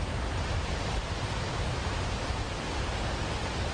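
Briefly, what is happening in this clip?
Floodwater from Lake Conroe's raised level rushing through the open spillway gates of the Lake Conroe dam and churning in the whitewater below: a loud, steady rush of falling water.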